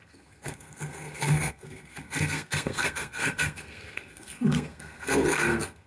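Kitchen knife cutting through watermelon on a plate: a run of short rasping slicing strokes, loudest about five seconds in.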